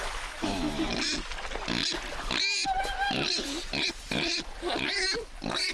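A piglet squealing in a series of short, high-pitched calls, some rising and falling in pitch.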